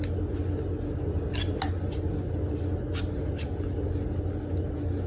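A few light, short metallic clicks as the new aluminum valve assembly is worked into the air rifle's pump tube, over a steady low background hum.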